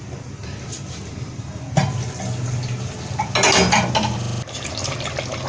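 Kitchen handling sounds: a single knock about one and a half seconds in and a short clatter of dishes or utensils about three and a half seconds in, over a low steady background.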